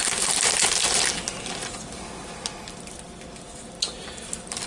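Crinkly plastic candy bag rustling and crackling as fingers dig inside it, loudest for about the first second, then dying away to faint handling noise. One sharp click about four seconds in.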